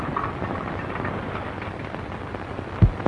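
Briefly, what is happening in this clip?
Steady hiss and crackle of an early 1930s optical film soundtrack, with two sharp low pops.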